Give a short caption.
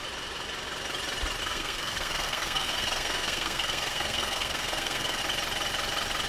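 Land Rover 200Tdi 2.5-litre four-cylinder turbodiesel idling steadily just after a glow-plug start, with a constant high whine over it that the owner puts down to a belt needing adjustment.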